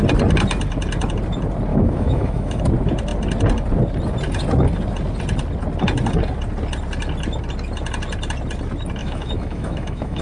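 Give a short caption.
WWII-style military Jeep driving slowly over a rough gravel forest track: a steady low engine drone under frequent, irregular knocks and rattles from the body and suspension jolting over the ruts.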